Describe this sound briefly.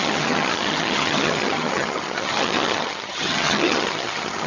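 Small lake waves lapping and washing over and over onto a pebble shore, with wind rumbling on the microphone.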